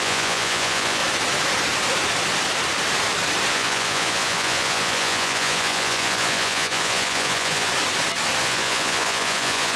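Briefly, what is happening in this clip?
Multi-tiered waterfall cascading over terraced rock: a steady, unbroken rush of falling water.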